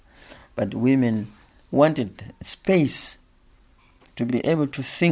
Emerald Hill, Harare, Zimbabwe - Mavis Moyo Development Through Radio…
… Mavis takes us through her story as a rural woman entering broadcasting profession. Her passion for the development of rural women made her the driving force of the Development Through Radio project in the 1980s; and this is what she describes for us here…
Mavis Moyo, veteran broadcaster with ZBC Radio 4, founding member of Federation of African Media Women Zimbabwe (FAMWZ).
18 September, ~11:00